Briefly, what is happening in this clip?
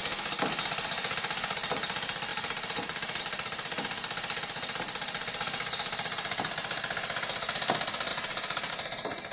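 Corded Bosch electric jackhammer hammering steadily, its chisel breaking up a concrete patio slab.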